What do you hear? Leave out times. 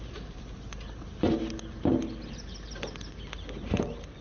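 Aluminium foil crinkling and rustling under hands, with scattered knocks and clinks of metal plates and a lid being handled. The sounds come in short bursts with quieter stretches between them.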